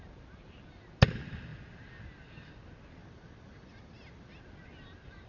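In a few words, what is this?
firework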